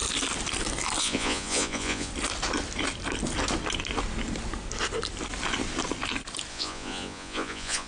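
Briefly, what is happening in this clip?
Close-miked mouth sounds of eating McDonald's food: crunchy bites and chewing of fried food.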